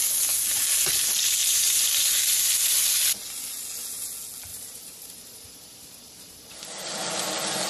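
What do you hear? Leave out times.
Steak searing in hot oil in a stainless steel frying pan, a loud steady sizzle.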